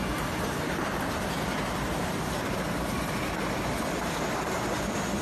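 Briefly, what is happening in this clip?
Steady machinery noise with faint irregular clicks and light rattles, from an automatic soldering robot working and the production machinery around it.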